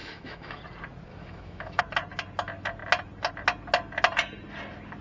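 A quick run of about a dozen sharp clicks, about five a second, starting about one and a half seconds in and lasting a couple of seconds, from hands working small parts at a small engine's carburetor and choke linkage. A faint steady low hum runs underneath.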